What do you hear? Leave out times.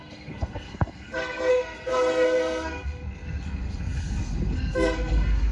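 BNSF diesel freight locomotive sounding its horn in a series of long blasts for the grade crossing.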